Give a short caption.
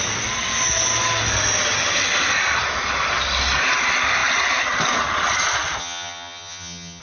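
Volvo S40 sedan driving through a muddy dirt track.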